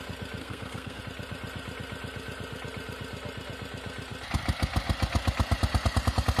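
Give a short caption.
Single-cylinder diesel engine of a walk-behind power tiller, running steadily with quick, even firing pulses as it drives cage wheels through flooded paddy mud.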